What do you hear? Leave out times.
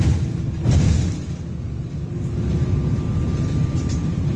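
Interior of a single-decker bus on the move.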